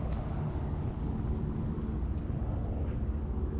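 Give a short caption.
Rooftop commercial condensing unit running.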